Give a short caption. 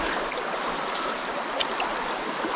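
Shallow river running over a riffle: a steady rush and babble of flowing water.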